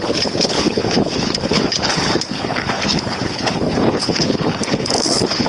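Wind buffeting the microphone, over the rush and splash of water, heard from a small boat under way on the sea.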